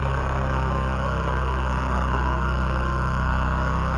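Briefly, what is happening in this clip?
KTM 990 SMT's V-twin engine running under way, heard from an onboard camera.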